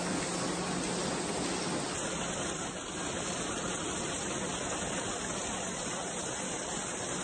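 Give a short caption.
Rows of high-speed punch presses stamping brass strip into hollow plug pins, all running at once as a loud, steady mechanical din in which no single stroke stands out.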